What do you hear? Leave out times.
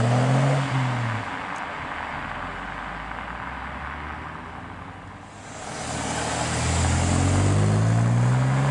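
Alfa Romeo 159's 3.2 V6 through a Ragazzon aftermarket exhaust. It is revved.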